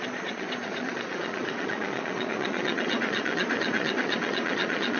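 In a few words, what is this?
napkin machine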